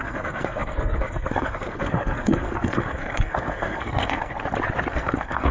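Several dogs drinking at a small rock pool: rapid lapping and splashing with panting, and a scatter of clicks and knocks from claws and collars on stone, with one sharp knock about two seconds in.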